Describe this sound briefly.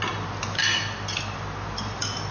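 Spoon and chopsticks clinking and scraping against a plate and bowl during a meal: many short, irregular clinks throughout.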